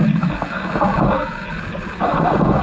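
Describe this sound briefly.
A man breathing hard and grunting with effort while clambering over rocks, in uneven bursts with scuffing in between.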